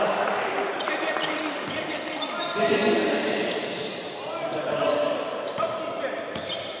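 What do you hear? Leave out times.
Voices talking over an indoor basketball game, with the ball bouncing on the hardwood court and the echo of a large sports hall.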